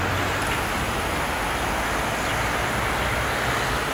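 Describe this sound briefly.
Airbus A319's twin jet engines running at low taxi power as the airliner rolls toward the runway: a steady rumble.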